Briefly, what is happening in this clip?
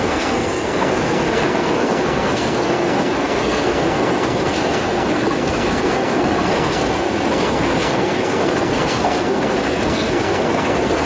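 Freight train wagons rolling past close by at speed: a steady, loud rumble of steel wheels on the rails, with scattered clicks of clickety-clack.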